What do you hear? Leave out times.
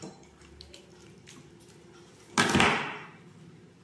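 Red-handled wire strippers working on an insulated black electrical wire: light clicks and small snips with a few louder knocks.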